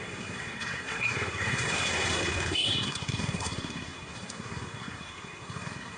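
A small motorcycle engine passing close by: it grows louder, goes past about two and a half seconds in with a brief sharp knock at its loudest, then fades as the bike rides away.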